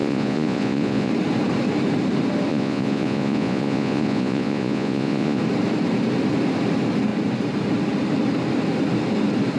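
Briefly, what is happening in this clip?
Steady on-board noise of an Embraer ERJ-145 on final approach: airflow and its two rear-mounted Rolls-Royce AE3007 turbofans, heard as a loud, deep rushing noise that does not change.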